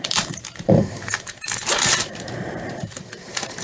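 A 2014 Topps Strata football card pack being torn open, its wrapper crinkling in several short bursts, the longest about two seconds in.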